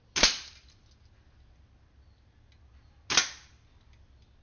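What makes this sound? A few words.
airsoft gun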